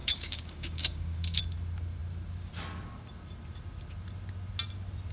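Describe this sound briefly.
Light clicks and small metallic taps of hands handling a brass thermostatic expansion valve and pressing a small washer into its fitting.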